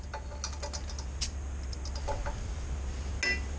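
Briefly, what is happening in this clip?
Stop & Go Mini Air Compressor, a small portable tyre inflator powered from the motorcycle, running loudly and steadily while pumping up a motorcycle tyre.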